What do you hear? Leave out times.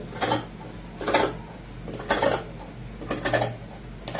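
Large dressmaking shears cutting through fabric laid on a table.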